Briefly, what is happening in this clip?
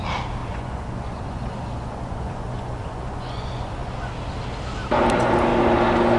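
A low steady rumble with a couple of faint bird calls.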